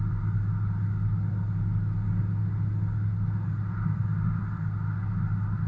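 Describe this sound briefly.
Steady low rumble of a vehicle driving on a snow-covered road, heard from inside the cabin: engine and road noise.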